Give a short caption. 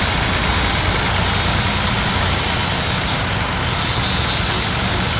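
Vintage tractor engine running steadily at low speed while pulling a mounted plough through the soil.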